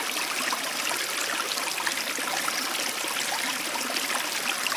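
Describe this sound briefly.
Steady rushing of running water, like a stream, an even wash with no breaks or changes.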